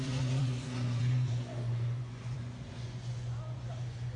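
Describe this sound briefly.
Turboprop airliner taking off.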